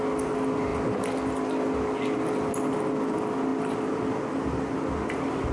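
Wet, squishy chewing and mouth sounds of someone eating, with scattered small clicks, over a steady low hum.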